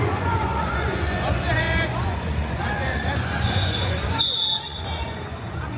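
Voices of coaches and spectators talking and calling out in an arena, with one short, sharp referee's whistle blast about four and a half seconds in.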